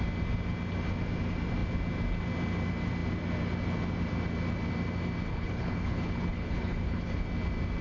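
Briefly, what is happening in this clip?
Iveco city bus idling at a stop.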